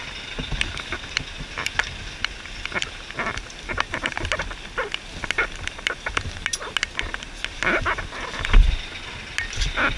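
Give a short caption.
Boots and handled tools knocking and clattering on a fire truck's aluminium tread-plate roof, with many scattered sharp ticks.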